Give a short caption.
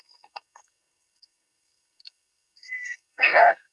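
Sparse short clicks and rustles.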